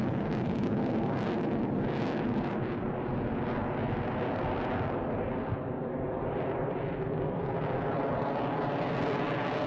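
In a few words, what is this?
jet engine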